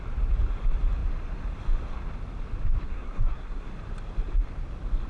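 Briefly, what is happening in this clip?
Wind buffeting the camera microphone in irregular gusts, over the steady rush of a fast-flowing river.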